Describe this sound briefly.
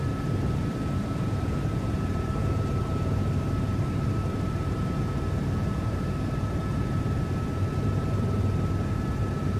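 Helicopter in flight heard from inside its cabin: a steady, loud drone of engine and rotors with a constant high whine over it.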